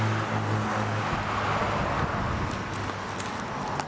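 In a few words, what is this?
outdoor noise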